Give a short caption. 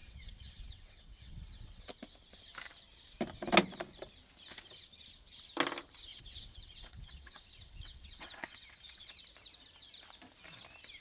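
Birds calling in the background with repeated fast, high trilling phrases.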